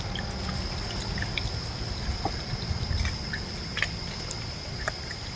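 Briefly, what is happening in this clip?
Scattered small clicks and crackles of a skunk and a raccoon foraging through birdseed on the ground, over a steady low rumble and a thin steady high whine.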